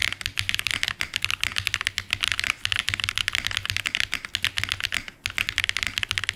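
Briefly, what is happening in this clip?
Fast, continuous typing on an AS65 prototype gasket-mount mechanical keyboard with an FR4 plate, lubed Aniya R2 switches and GMK Wasabi keycaps.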